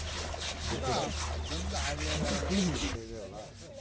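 Rhythmic scrubbing of an elephant's hide during its river bath, about three to four rasping strokes a second, stopping abruptly about three seconds in.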